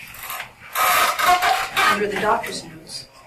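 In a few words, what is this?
voice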